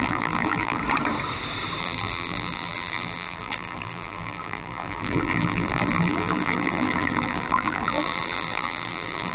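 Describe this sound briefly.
Scuba regulator exhaust bubbling as the diver breathes out underwater.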